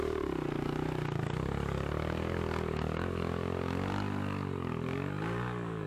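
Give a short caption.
Enduro dirt bike engine running under load on a muddy uphill trail, its pitch rising and falling as the throttle is worked.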